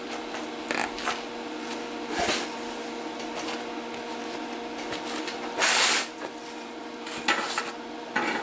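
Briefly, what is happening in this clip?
Steady electrical hum from a TIG welding machine, with scattered metal clinks and knocks as the steel part and tools are handled on a steel bench. There are a few short hissing bursts.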